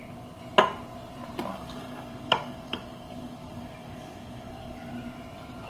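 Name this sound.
glassware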